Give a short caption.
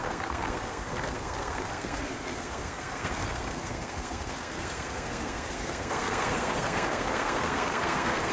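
Helicopter in flight heard from inside the cabin with the door open: a steady low rotor and engine drone under heavy wind rush.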